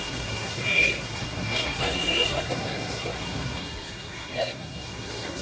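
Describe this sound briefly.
Busy street ambience: a steady rumble of road traffic with indistinct voices talking in the background.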